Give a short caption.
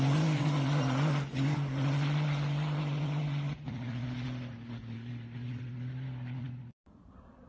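Rally cars' engines at full throttle racing past on a desert track, in two separate passes.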